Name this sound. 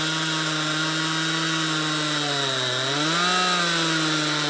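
chainsaw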